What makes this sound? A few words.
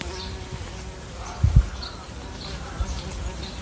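bumblebee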